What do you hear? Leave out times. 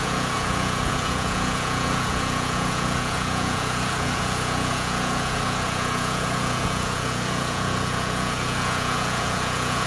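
Portable gasoline generator engine running steadily.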